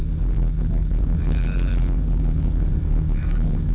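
Steady, loud rumble inside a moving van's cabin: engine and road noise heard from within the vehicle.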